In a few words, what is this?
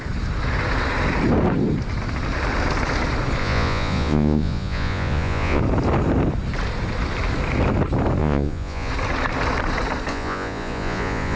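mountain bike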